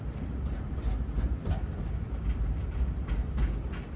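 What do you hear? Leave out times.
Narrow-gauge forest railway train running along the track, heard from its open passenger car: a steady low rumble with irregular clacks and rattles.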